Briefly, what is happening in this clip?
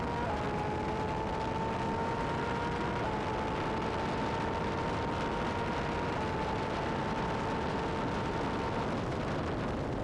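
BMW S1000RR inline-four sport-bike engine holding a steady roll.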